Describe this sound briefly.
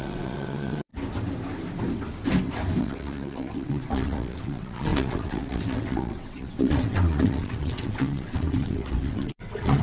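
An outboard motor on a Bar Crusher plate-aluminium boat.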